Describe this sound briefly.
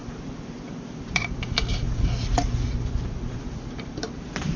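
Light metal clicks and taps as a fork piston rod is fed by hand down into a Nitron TVT cartridge inside a motorcycle fork tube.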